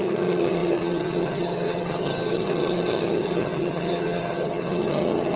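Juki industrial sewing machine's motor running and humming steadily while the needle is not stitching. A short arching tone sounds near the end.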